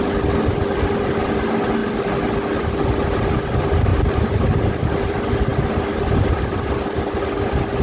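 Steady mechanical hum with a constant low tone over an uneven low rumble.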